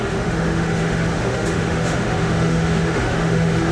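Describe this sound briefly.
Vacuum pump running steadily with a low hum, evacuating a small refrigeration system through the gauge manifold.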